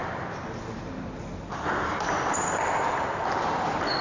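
Table tennis rally: the light plastic ball ticking off the rubber bats and bouncing on the table, louder and busier from about two seconds in, with a few short high squeaks near the end.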